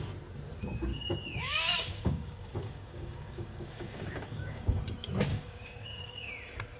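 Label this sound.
insects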